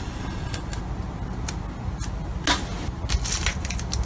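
Masking tape being peeled and handled with tweezers on a painted plastic model: a few faint light ticks, one sharp click a little after halfway, then a short crackly rustle near the end.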